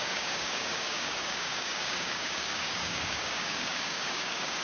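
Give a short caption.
Heavy rain falling steadily at night, with water streaming off a roof edge, a constant even hiss.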